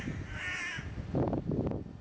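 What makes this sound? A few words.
bird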